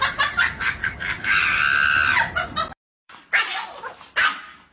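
A pet animal's calls: a run of short, sharp cries with one longer held call about two seconds in. The sound then stops abruptly, and a few separate loud yelps or barks follow, spaced under a second apart.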